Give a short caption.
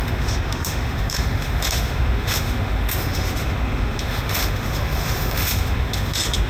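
A plastic hydration-pack water bladder and its drinking hose being handled and pulled out of a mesh running vest: scattered light clicks, taps and plastic scrapes over a steady low hum.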